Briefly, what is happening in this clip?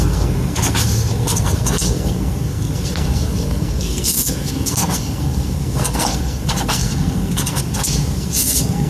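Felt-tip pen writing numbers on paper: faint, short scratchy strokes coming in irregular bursts.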